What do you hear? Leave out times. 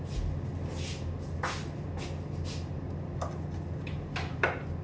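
Light taps and clicks and a few soft scrapes from cake-decorating tools being handled, over a steady low hum.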